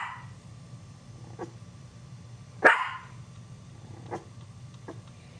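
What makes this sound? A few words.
dog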